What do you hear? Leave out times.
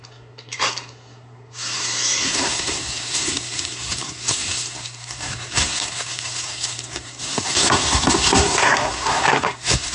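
Plastic component bags and a bubble-wrap bag crinkling and rustling as they are handled, with many small crackles.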